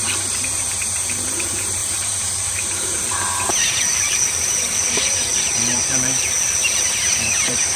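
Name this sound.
insects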